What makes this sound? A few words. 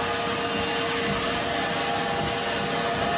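wet vac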